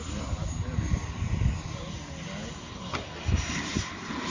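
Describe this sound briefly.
Radio-controlled model HondaJet's engine whine: a thin high tone falling slowly in pitch.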